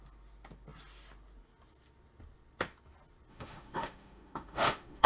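Hands handling trading cards and a cardboard card box on a wooden tabletop: scattered light taps and rustles, with two louder scuffs near the end.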